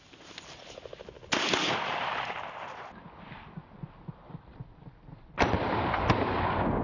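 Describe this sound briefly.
Shotgun fired at a flushed gamebird.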